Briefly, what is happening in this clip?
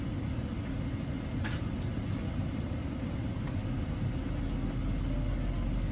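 Steady low rumble inside a Boeing 777-300ER's cabin.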